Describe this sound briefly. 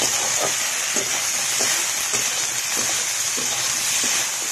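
Cauliflower and potato pieces sizzling in hot oil in a steel kadhai. The steady sizzle is broken by frequent small clicks and scrapes as they are stirred.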